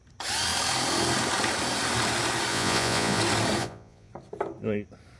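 Handheld cordless drill running steadily for about three and a half seconds, boring a hole through a pine brace for a half-inch dowel, then stopping.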